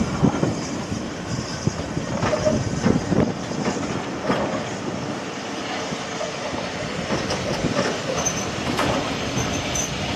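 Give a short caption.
Ivatt 2MT 2-6-0 steam locomotive and its train of coaches rolling slowly through the station, wheels clattering over the rail joints with some wheel squeal and hiss.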